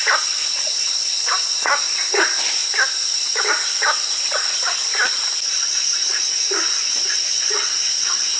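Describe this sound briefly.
Crickets and other insects chirping in a steady high-pitched chorus.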